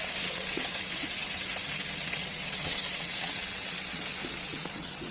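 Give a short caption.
Masala-coated paneer cubes sizzling as they fry in hot oil in a frying pan.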